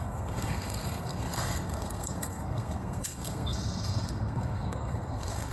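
Hand pruning shears snipping through small Japanese maple branches: a few sharp, spaced-out clicks, the loudest a little after two and a half seconds in, over a steady low background rumble.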